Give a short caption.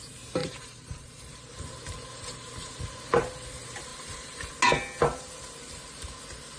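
Wooden spoon stirring squid rings in a stainless steel pot, with irregular knocks and scrapes of the spoon against the pot.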